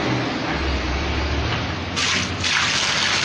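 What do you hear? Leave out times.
Water gushing from a bucket into the plastic tub of a top-loading washing machine, splashing onto the tub floor.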